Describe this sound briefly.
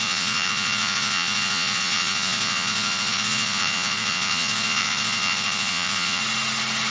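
Vickers Vanguard (Merchantman) airliner's Rolls-Royce Tyne turboprop engines running at a steady ground run, a constant high whine over a low drone.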